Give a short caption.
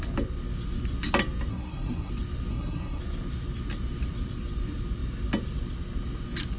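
Scattered sharp clicks and knocks, seven or so.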